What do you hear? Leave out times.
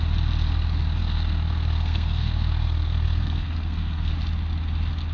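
Sonalika DI 745 III tractor's diesel engine running steadily under load while driving a Shaktiman rotavator through the soil, a deep continuous drone.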